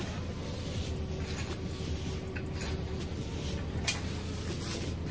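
Shovels and a pitchfork digging into and tossing loose wood chips, with scattered scraping and crunching and one sharper knock about three and a half seconds in, over a steady low rumble.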